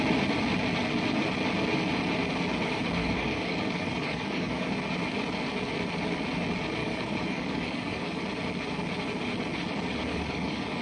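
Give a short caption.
Electric guitar sound transformed through a chain of effects pedals into a dense, noisy, machine-like drone.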